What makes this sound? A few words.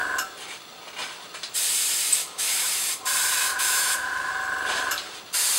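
airbrush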